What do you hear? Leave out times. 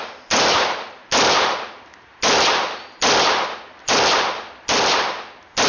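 AR-15 rifle fired semi-automatically.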